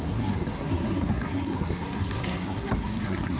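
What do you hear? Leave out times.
Steady low rumble of a small boat on open water, heard through a phone's microphone, with a few faint clicks.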